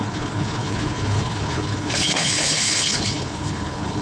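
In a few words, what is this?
sewing machine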